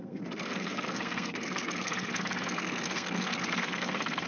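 Electric heat gun running steadily: the hiss of its blower with a fast motor flutter, starting about a third of a second in. It is warming the epoxy to thin it.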